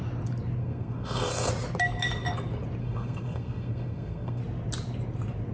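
A person eating ramen noodles: a slurp and chewing. About one and a half seconds in, chopsticks clink against a glass bowl with a short ringing, over a low steady hum.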